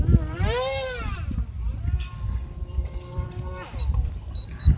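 A model airplane engine in flight, its pitch rising and falling about half a second in, then running at a steady pitch. Short high beeps come in near the end, followed by a few sharp clicks.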